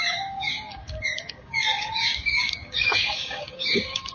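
Macaques squeaking and chirping: many short, high calls in quick succession, with a few soft knocks mixed in.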